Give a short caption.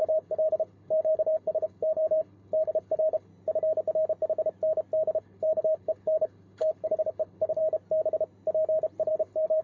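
Morse code (CW) as a single mid-pitched beep keyed on and off in fast dits and dahs from a single-lever paddle, heard through the transceiver's speaker.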